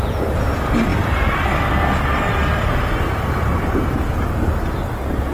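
Manually worked wooden level crossing gates swinging shut across the road, driven from the signal box through rods and gearing: a steady low mechanical rumble, with a faint higher whine in the middle and a few light clicks.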